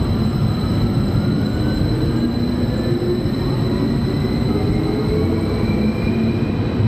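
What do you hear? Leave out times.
A Stadler KISS double-deck electric multiple unit passes close by along the platform of an underground station, with a steady low rumble of wheels and running gear.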